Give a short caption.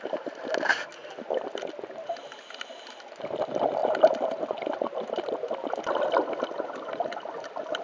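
Scuba diver's regulator breathing heard underwater through the camera housing.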